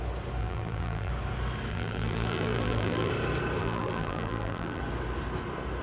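Taiwan Railways EMU3000 electric multiple unit running on the rails as it pulls into a station, a steady rolling rumble with a faint steady whine that slowly fades as the train draws away.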